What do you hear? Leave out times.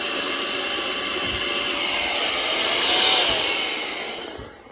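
Small cordless handheld electric blower running at full speed, a steady rushing whine, aimed into a ceiling smoke detector to clear leftover smoke from it before the alarm system is reset.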